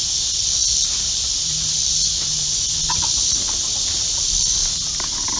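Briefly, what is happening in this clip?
A steady high-pitched drone of insects.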